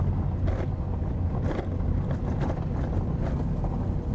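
Dacia Logan car engine running steadily under load as the car climbs a rough gravel track, heard from inside the cabin, with scattered knocks and crunches from stones under the tyres and the suspension jolting over bumps.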